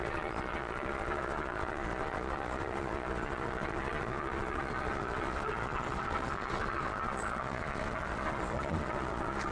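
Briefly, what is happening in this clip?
Vale of Rheidol narrow-gauge steam train rolling past on the track: a steady rumble and rattle of carriage wheels, with some ringing tones from the wheels and rails, slowly fading as the train draws away.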